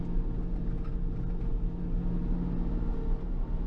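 Bobcat compact tractor's engine running steadily at raised RPM with the PTO engaged, heard from inside the closed cab.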